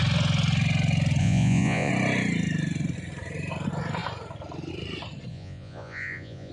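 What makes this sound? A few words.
vehicle engine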